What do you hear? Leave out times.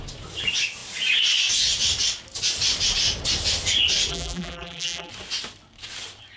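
Budgies flapping their wings.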